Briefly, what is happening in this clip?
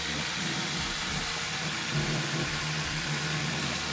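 Small USB fan running steadily off a 12 V DC-DC converter: a constant motor whir with rushing air and a low hum.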